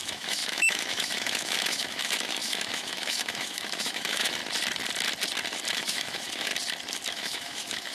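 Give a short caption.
Steady crackling rustle of wind and road vibration picked up by a Cycliq rear-facing camera on a moving road bike.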